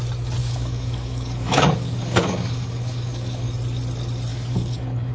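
Steady low machine hum, with two sharp knocks about two seconds in and a fainter knock near the end.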